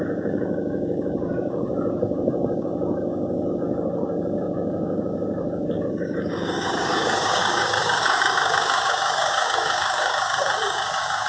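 Ford Figo engine idling steadily, heard first from inside the cabin. From about six and a half seconds in it is heard from outside the car, with a steady hiss alongside it.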